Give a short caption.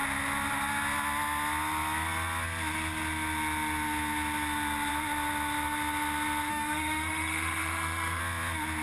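Sport motorcycle engine running hard on a racetrack.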